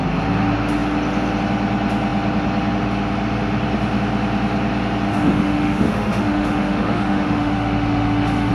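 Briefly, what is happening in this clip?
Truck-mounted crane working, with the truck engine running and driving the crane's hydraulics as the boom raises and extends.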